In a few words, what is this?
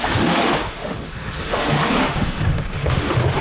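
wind and waves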